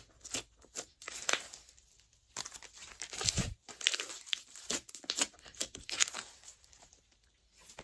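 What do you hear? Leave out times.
Hands folding, stretching and pressing a large mass of glossy slime, making sticky crackling pops and squelches. The sound comes in bursts of quick clicks with short quieter pauses between them.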